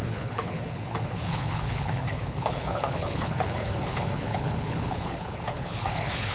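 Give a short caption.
Man-made volcano attraction erupting: a loud, continuous deep rumble with a rushing noise over it as gas fireballs burst around the volcano.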